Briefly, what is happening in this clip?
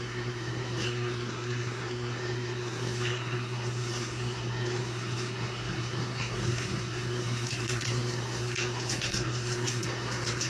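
Steady low electrical hum.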